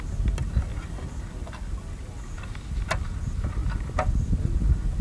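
Wind rumbling on the microphone over open water, with a few sharp clicks scattered through it.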